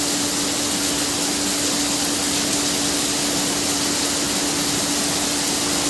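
Rain falling steadily, an even hiss, with a steady low hum underneath.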